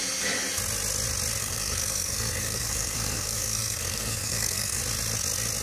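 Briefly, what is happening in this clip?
NSW 32 class steam locomotive 3265 standing with steam up, giving off a steady hiss of escaping steam.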